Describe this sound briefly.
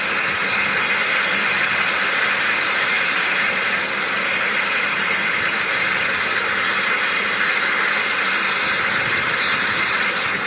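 Steam locomotive standing with steam hissing steadily, broken by three brief cuts.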